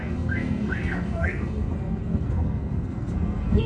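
Steady rumble of highway traffic. In the first second and a half come five quick, short rising chirps, whistle-like.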